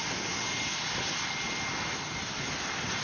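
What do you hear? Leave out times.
PZL W-3A Sokół helicopter's twin turboshaft engines running on the ground with the rotors turning: a steady high turbine whine over the constant noise of the rotors.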